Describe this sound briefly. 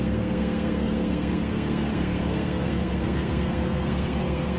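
Mini excavator's diesel engine running close by.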